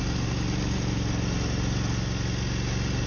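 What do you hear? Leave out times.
Ducati Monster 900's air-cooled L-twin engine running under way, its pitch rising and falling with the throttle.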